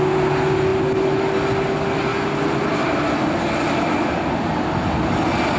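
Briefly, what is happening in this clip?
Airbus A319 airliner taxiing, its twin jet engines at idle thrust: a steady whine over a broad rush of engine noise.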